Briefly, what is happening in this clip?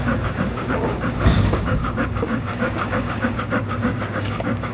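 Nursing mother dog panting in a rapid, even rhythm while her newborn puppies suckle.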